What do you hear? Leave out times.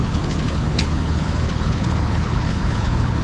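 Steady rumble of road traffic, with a few faint ticks over it.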